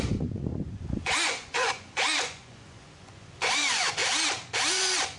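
Cordless brushless hammer drill in screw mode, driving an M8 tap into steel. For about the first second there is a rough, dense grinding. Then the motor whines in about six short trigger bursts, each rising and falling in pitch, while the chuck slips on the tap.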